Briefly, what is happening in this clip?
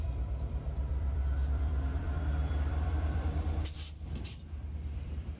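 VIA Rail passenger train passing close by: a heavy, steady low rumble of diesel locomotives with the rolling noise of coach wheels on the rails.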